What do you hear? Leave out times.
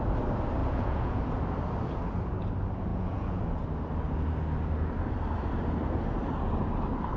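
Road traffic on a wide multi-lane street: cars driving past with a steady rumble of engines and tyres.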